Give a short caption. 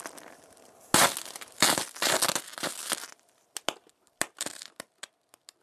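Irregular crackling, sputtering bursts of a high-current DC arc as a copper rod fed by four lead-acid batteries in series is pressed onto a laptop, throwing sparks and burning through its metal case.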